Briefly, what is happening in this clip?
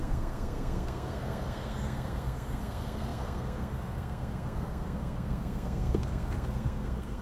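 Urban road-traffic rumble: a steady low drone of motor vehicles with a hum underneath.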